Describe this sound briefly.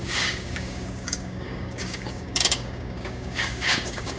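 Metal bolts and a Jeep Cherokee XJ's thermostat housing being handled as the bolts are threaded in by hand: a few brief scrapes and clicks.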